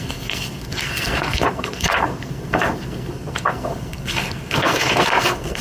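Pages of a paperback picture book being handled and turned: a string of soft paper rustles and crinkles, the loudest about two seconds in and again near the end.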